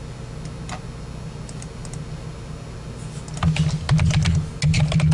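A short run of keystrokes on a computer keyboard about three and a half seconds in, after a single faint click about half a second in.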